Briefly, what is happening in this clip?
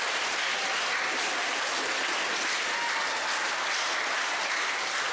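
An audience of students applauding steadily.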